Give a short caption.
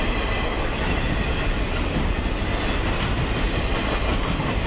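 Cars of a long freight train rolling past close by: a steady rumble of steel wheels on the rails.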